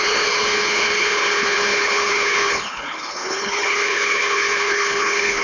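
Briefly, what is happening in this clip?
Ryobi PCL735 18V cordless 6-gallon wet/dry vacuum running on its high setting, sucking water up the hose: a steady motor whine over rushing air.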